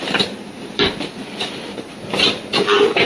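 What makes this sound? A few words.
foil bag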